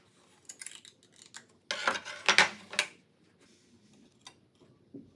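Aluminium fence blocks and a steel rule being handled and slid into place on a plywood jig: a few light metal clicks, then a louder scraping, clattering slide about two seconds in that ends in a sharp click, and one more click near the end.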